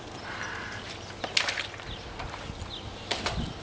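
A pool skimmer net on a long pole being handled at the edge of the pool: two sharp clattering knocks, the louder about one and a half seconds in and another with a dull thud near the end, as the pole and net meet the deck. Faint bird chirps behind.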